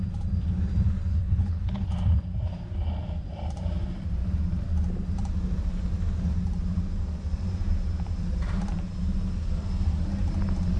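Steady low rumble of riding a bicycle: wind and road vibration on the camera microphone. Faint distant voices come through about two to four seconds in.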